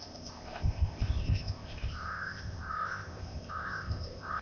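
A bird calling repeatedly in the open: a run of about five short calls roughly half a second apart, starting about halfway through, over a low rumble.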